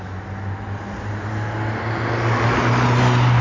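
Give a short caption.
Road traffic with two motor vehicles passing.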